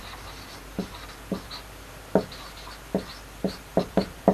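Marker writing on a whiteboard: about nine short, separate strokes at an uneven pace, coming closer together near the end.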